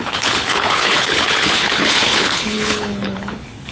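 Paper bag crinkling and rustling as a foam takeout box is pulled out of it, dying down after about three seconds, with a short low hum near the end.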